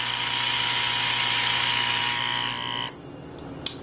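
Comgrow Z1 air assist pump running steadily at its highest setting, a hum with a high whine over it. About three seconds in it stops and the sound drops away, followed by two short clicks.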